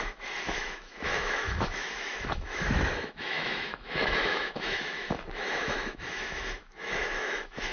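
A person breathing hard and fast through the nose and mouth, with footsteps crunching on dry, gravelly ground as he hurries uphill on foot.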